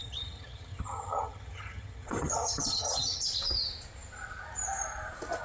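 Chickens clucking faintly. About two seconds in there is a single sharp knock of wooden boards being handled, followed by about a second of high bird chirping.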